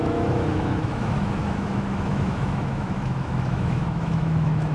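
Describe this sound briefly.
Supercharged V8 of a Dodge Hellcat accelerating, heard from inside the cabin.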